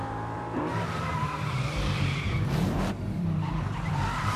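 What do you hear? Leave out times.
Car engines revving hard and tyres squealing as cars skid and drift, in a film car-chase sound mix.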